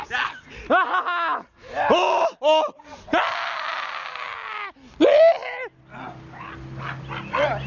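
Young voices yelping, shrieking and laughing in short high calls during rough play-wrestling, with a long harsh scream-like rush about halfway through. A low steady hum comes in near the end.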